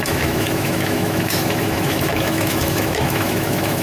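Hot oil sizzling steadily around nem rán (Vietnamese fried spring rolls) at the end of deep-frying, as they are lifted out with a metal skimmer. A few sharp pops and light clicks break through it.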